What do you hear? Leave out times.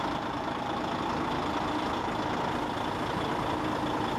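DAF XF105.510 tractor unit's 12.9-litre PACCAR MX six-cylinder diesel idling steadily.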